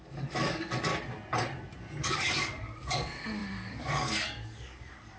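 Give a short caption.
Lodge cast iron skillets being handled on metal oven racks, with repeated scraping and clinks of the heavy pans against the wire racks.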